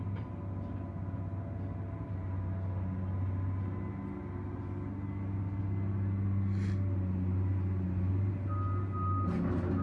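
Caterpillar tracked excavator's diesel engine running steadily. A backup alarm starts beeping about once a second near the end, and there is a single sharp click about midway.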